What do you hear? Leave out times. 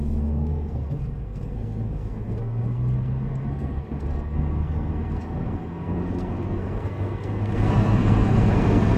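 Car heard from inside the cabin. Its engine hum rises and falls in pitch as it pulls away and changes speed.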